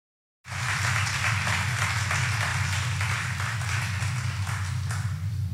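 Audience applause, cutting in abruptly about half a second in and thinning toward the end, over a steady low hum.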